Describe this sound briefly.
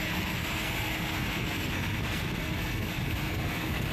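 Massey Ferguson 385 tractor's four-cylinder diesel engine running under load as it pulls a loaded soil trolley through deep sand.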